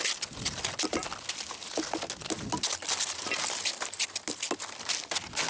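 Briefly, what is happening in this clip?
Stiff green fan-palm fronds being handled and split.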